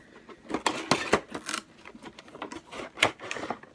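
Cardboard box and packaging being handled and opened: a run of scrapes, rustles and sharp clicks, loudest about a second in and again near three seconds.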